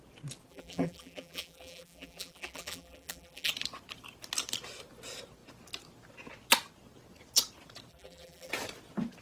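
Close-up eating sounds of spicy cooked crayfish: chewing and sucking, with the shells crackling and snapping as they are pulled apart by hand. Scattered sharp clicks, the loudest two a little after the middle.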